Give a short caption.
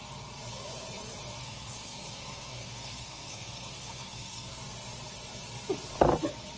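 Tap water running steadily into a pot, a continuous even hiss.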